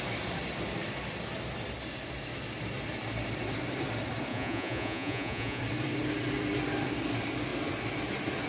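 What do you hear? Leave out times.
Märklin H0 model train, a 1962 BR 23 steam locomotive model hauling open freight cars, running steadily along the track.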